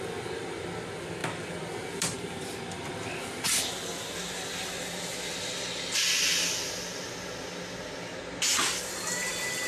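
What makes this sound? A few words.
train toilet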